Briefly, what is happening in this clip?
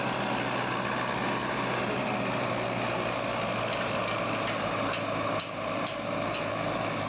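Swaraj 855 tractor's three-cylinder diesel engine running steadily under heavy load as it pulls a borewell drilling rig.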